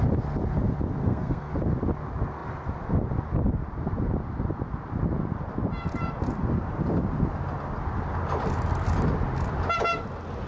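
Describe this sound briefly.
Siemens Desiro electric multiple unit sounding two short horn toots as it approaches.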